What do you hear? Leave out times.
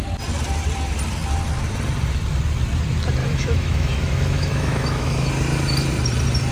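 Engine and road noise heard inside a moving vehicle's cabin: a loud, steady low rumble, with one sharp click late on.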